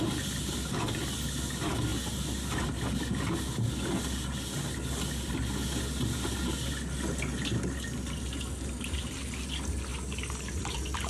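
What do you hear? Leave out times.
Kitchen tap running steadily into a steel wok in a stainless steel sink, with a sponge scrubbing the wok's surface in scattered light strokes and knocks as rust is cleaned off with Bar Keepers Friend cleanser.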